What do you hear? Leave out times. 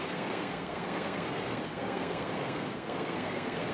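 Sotetsu electric commuter train pulling out over the station's points, its wheels running on the rails with a steady rail noise.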